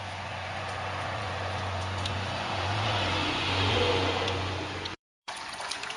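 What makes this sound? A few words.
vehicle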